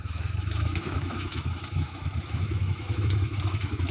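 Small mini truck's engine running at low revs as it works through deep mud, with a few sharp clicks over it, the loudest near the end.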